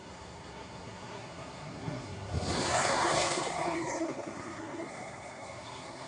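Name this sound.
drone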